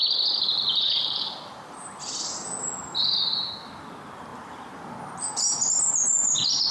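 Wild birds singing and calling in several short, high-pitched phrases: a trill at the start, a thin high note, a brief phrase, then a rapid run of notes stepping downward near the end, over faint steady background noise.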